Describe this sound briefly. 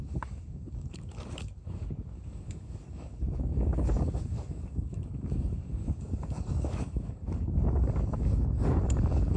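Wind rushing over a phone's microphone during a slow ski run through soft snow, mixed with the swish of skis in the snow.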